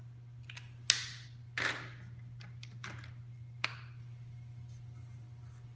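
A few sharp plastic clicks and knocks of felt-tip markers being handled and capped while one marker is swapped for another, the sharpest click about a second in, a second knock just before two seconds and lighter clicks near three and four seconds. A low steady hum underneath.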